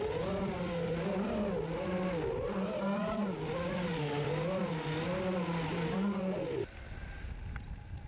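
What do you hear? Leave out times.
Whine of small electric motors: a loud, buzzing pitched tone with overtones whose pitch wavers up and down all the time.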